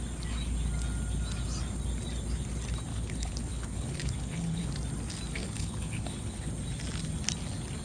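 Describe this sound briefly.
Stray cats eating fish scraps off concrete: scattered faint chewing clicks and a few short low growls, over a steady low rumble.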